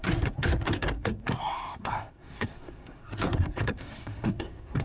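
Vauxhall Astra VXR's plastic dash trim panel being pulled off against its clips by hand: a quick run of sharp plastic clicks and creaks, with a short scrape about one and a half seconds in and then a few scattered clicks.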